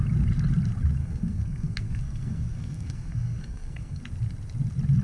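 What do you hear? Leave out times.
Muffled underwater rumble and water noise, swelling and easing.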